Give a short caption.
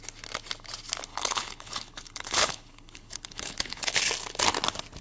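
Wrapper of a 2023 Topps Big League Baseball trading-card pack being torn open and crinkled by hand.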